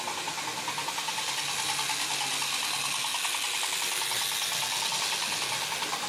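Hornby 46201 Princess Elizabeth model locomotive running on its track, its small electric motor and gears whirring with a rapid mechanical chatter from the wheels and gearing. It grows louder about halfway through as it passes close by, then eases off.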